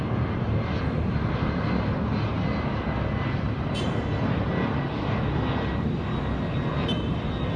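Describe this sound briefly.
Twin-engine jet airliner flying overhead.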